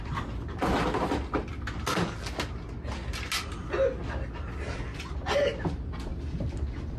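A few scattered knocks and sharp clicks with a short rustling burst, and brief faint muffled vocal sounds.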